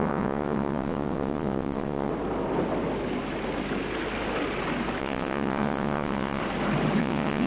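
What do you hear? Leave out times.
Thunderstorm.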